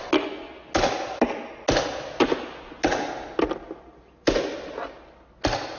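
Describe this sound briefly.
Wooden chess pieces set down hard on the board, along with presses of the chess clock, in a fast run of sharp knocks, each ringing briefly.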